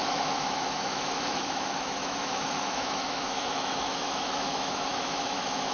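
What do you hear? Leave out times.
Loud, steady mechanical drone with an airy hiss from running workshop machinery. It goes on without rhythm or pause, and no separate strokes of the labeling machine stand out above it.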